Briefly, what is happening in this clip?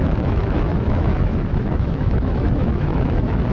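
Steady riding noise from a Hero Xpulse 200 motorcycle cruising at road speed: wind rushing over the microphone mixed with the drone of its single-cylinder engine and the tyres on the road.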